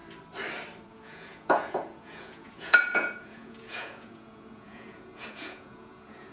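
A pair of 16 kg kettlebells knocking and clinking against each other during long cycle reps, the loudest a ringing metal clink about three seconds in. Hard breaths come about every second or so between them.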